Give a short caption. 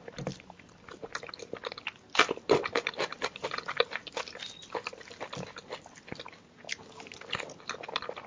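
Close-miked eating by hand: chewing and wet mouth clicks on soft rice with dal and mashed potato.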